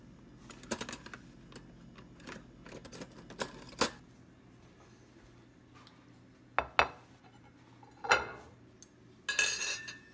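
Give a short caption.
Scattered clicks, knocks and clatters of a plastic food container and dishes being handled in a kitchen.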